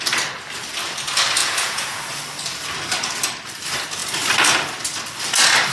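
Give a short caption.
Clear plastic bag of crayons being handled, giving several short crinkling rustles.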